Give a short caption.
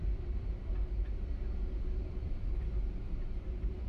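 Cabin noise of a Boeing 757-300 taxiing: a steady low rumble from the idling engines and the wheels rolling on the taxiway, with a constant hum and a few faint clicks.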